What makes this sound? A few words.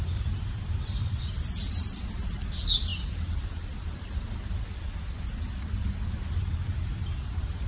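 bird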